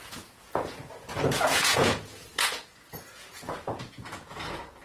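A run of knocks and clatters, loudest about two seconds in, from a car door being opened and shut and someone moving about the car to switch the ignition on.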